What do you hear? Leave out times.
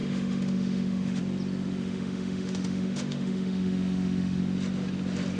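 Mini digger's small diesel engine running steadily while its bucket drags a steel rake frame through loose stone.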